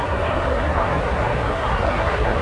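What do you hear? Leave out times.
Japan Airlines Boeing 767 on final approach to landing, its twin jet engines giving a steady, even noise.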